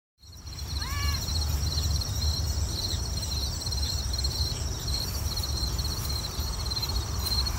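Insects chirping in a steady, high, pulsing trill, with one short bird call about half a second in, over a low rumble. The sound comes in abruptly after a moment of silence.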